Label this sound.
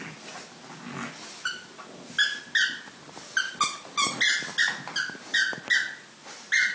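squeaky toy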